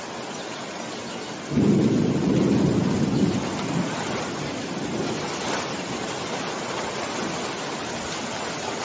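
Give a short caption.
Steady heavy rain falling on leafy trees.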